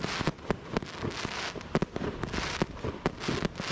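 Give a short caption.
Aerial fireworks display.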